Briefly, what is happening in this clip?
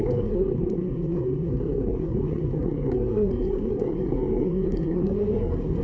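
Polaris 1000 XP UTV's twin-cylinder engine running under way, holding a nearly steady speed with small rises and dips in pitch.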